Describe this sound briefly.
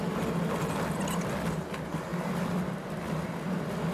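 Toyota Land Cruiser driving steadily on a loose gravel track, heard from inside the cabin: a steady engine drone over road noise from the tyres, with a few faint clicks and rattles.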